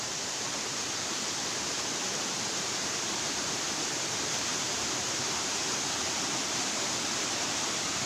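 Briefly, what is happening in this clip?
Small waterfall pouring over layered rock into a pool.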